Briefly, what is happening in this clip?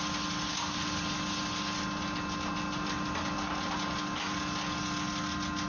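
Hydraulic closed-die forging hammer at work on hot steel.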